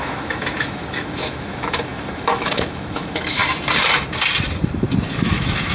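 A metal tray lined with paper towels being handled and slid across asphalt: scraping and paper rustling, with a couple of light clinks about two and a half seconds in. The tray is being set under the engine as the oil drain pan.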